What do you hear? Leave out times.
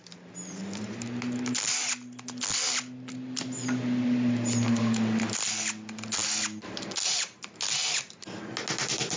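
Cordless power ratchet running in repeated short bursts as it spins out the 10 mm bolts holding a Subaru EJ engine's valve cover and camshaft caps. Between the bursts come lighter metal clicks of bolts and parts being handled.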